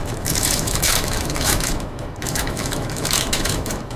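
Wrapper of a 2023 Topps Chrome Star Wars trading-card pack crinkling and tearing as it is ripped open by hand, in a run of short, uneven crackles.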